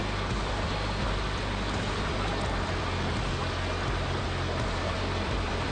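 Steady rush of a shallow river flowing over stones, with a low rumble underneath.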